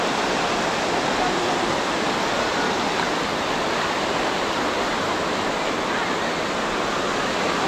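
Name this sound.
ocean surf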